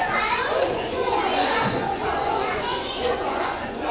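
Background babble of young children playing and people talking in a gym hall, with no single voice standing out.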